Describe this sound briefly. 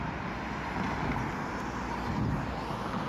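Road traffic.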